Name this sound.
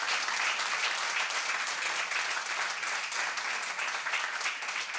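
applause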